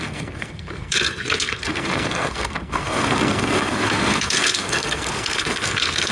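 White landscape rocks poured from a bag into a terracotta clay pot, clattering against each other and the clay. There is a sudden clatter about a second in, then a steady rattling pour from about three seconds in.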